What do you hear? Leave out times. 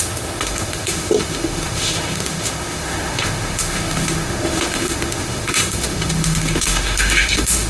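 Cooking utensils and lids knocking and clinking against metal pans and a wok, in scattered sharp clicks.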